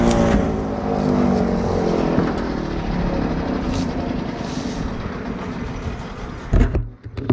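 A motor vehicle's engine drone, falling in pitch and fading as it passes and moves away. A few sharp clicks and knocks follow near the end.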